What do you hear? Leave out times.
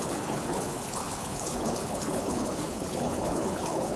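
Steady heavy rain with a long roll of thunder.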